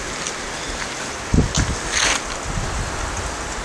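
Steady rush of a river in flood, with a few short thumps and scuffs about one and a half seconds in.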